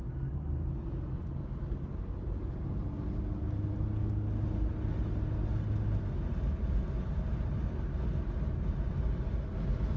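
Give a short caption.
Car engine and road noise heard from inside the cabin while driving at track speed.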